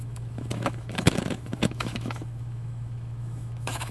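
Steel pipe-threader dies clicking and knocking as they are set down and pushed together on a wooden workbench: a run of sharp clicks, the loudest about a second in, then a brief scrape near the end. A steady low hum lies underneath.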